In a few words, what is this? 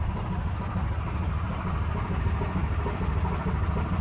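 wind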